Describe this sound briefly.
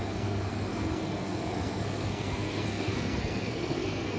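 ATR220 diesel multiple unit pulling out of the station.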